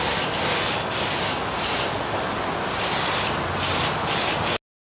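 HVLP paint spray gun spraying paint in short bursts, about seven hissing passes as the trigger is pulled and released; the sound cuts off suddenly near the end.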